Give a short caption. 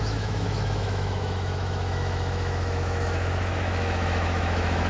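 Fiat 480 tractor's three-cylinder diesel engine running steadily, pulling a tined cultivator through ploughed soil.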